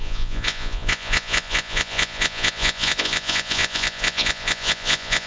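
Airsoft rifle firing on full auto: a rapid, even rattle of shots, burst after burst.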